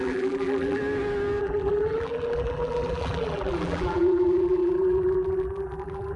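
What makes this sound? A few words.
motorcycle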